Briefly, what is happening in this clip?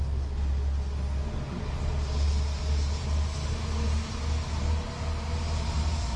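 Steam locomotive running slowly toward the station.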